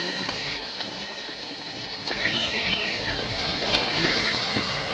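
Sea surf washing and breaking over a rocky shoreline, swelling louder about two seconds in as a wave surges in. A few brief higher-pitched sounds come through about halfway through.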